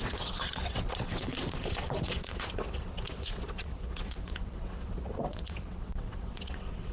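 Close-up eating sounds of a bite of banana being chewed: many small wet mouth clicks and crackles, dense for the first three seconds, then scattered.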